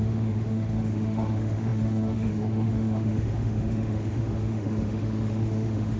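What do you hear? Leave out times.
Outboard motor of a moving fishing boat running at a steady speed as a low, even drone, with water rushing along the hull.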